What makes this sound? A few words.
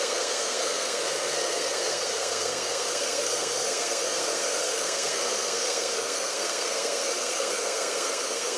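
blowtorch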